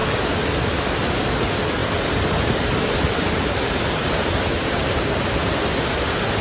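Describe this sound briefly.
Floodwater rushing out through the open spillway gates of Pandoh Dam: a loud, steady wash of water noise.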